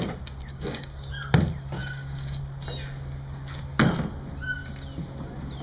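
Two sharp knocks about two and a half seconds apart as a monkey knocks a plastic bucket about on the enclosure floor, with faint short chirps in between.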